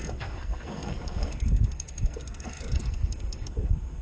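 Fly reel's click-and-pawl drag ratcheting in a quick run of clicks about halfway through, as a hooked trout takes line. Under it is a steady rumble of wind on the microphone and water against the boat.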